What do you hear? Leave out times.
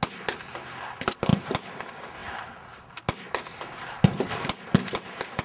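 Gunshots on a shooting range.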